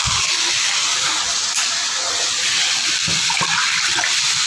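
Boiled elephant foot yam pieces and masala sizzling in hot oil in a steel kadhai, a steady hiss, with one sharp click about two seconds in and a few faint knocks later on.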